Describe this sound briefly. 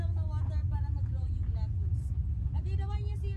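Steady low rumble of a moving open-sided tour vehicle carrying passengers, with people talking over it.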